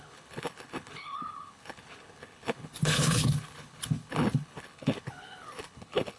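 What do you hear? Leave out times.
Kittens about six weeks old mewing over and over in short, high calls. Five or six louder rustling scuffles come between the calls.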